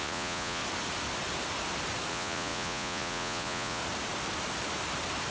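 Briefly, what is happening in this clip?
Electric arc welding: a loud, steady hiss of the arc.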